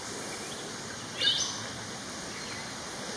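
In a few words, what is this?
bird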